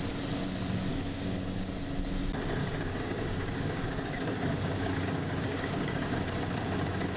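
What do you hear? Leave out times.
Kubota DC-70Plus combine harvester's diesel engine and threshing machinery running steadily while it harvests rice.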